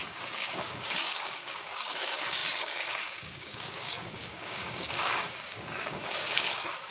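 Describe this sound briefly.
Fire hose jet spraying water and splashing onto a house fire, a steady rushing hiss.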